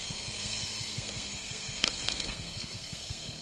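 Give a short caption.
ATV engine revving up and falling back again and again while being ridden over snow, under steady wind rush on the microphone. A few sharp clicks are scattered through.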